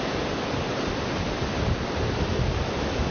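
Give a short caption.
Storm-force wind rushing steadily over the wash of storm-surge waves and floodwater.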